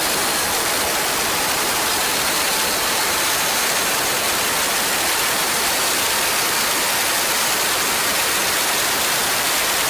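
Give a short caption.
A 100cc two-stroke kart engine held at a steady high pitch at full speed, with wind rushing over the microphone.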